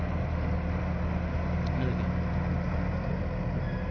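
Komatsu D50A-15 crawler bulldozer's diesel engine running steadily as the machine reverses.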